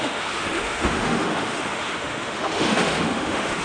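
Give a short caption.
River current washing and lapping against a rocky shoreline, with wind on the microphone.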